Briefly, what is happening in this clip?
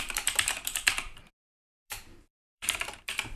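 Fast typing on a computer keyboard: several quick runs of keystrokes broken by short pauses.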